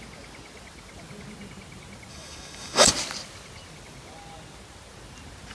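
A utility driving iron strikes a golf ball off the fairway turf with a single sharp crack about two and a half seconds in. It is a clean strike, flushed off the middle of the clubface.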